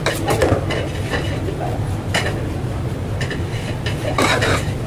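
A few light clicks and knocks over a steady low hum.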